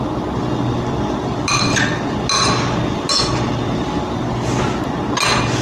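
Metal spoon clinking against a glass bowl as a salad is stirred: about five sharp, ringing clinks, the first two close together about one and a half seconds in and the last near six seconds.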